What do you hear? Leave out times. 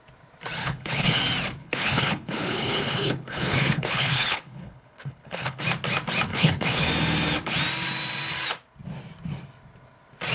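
Cordless drill with a countersink bit boring a series of pilot holes into a hard maple plate.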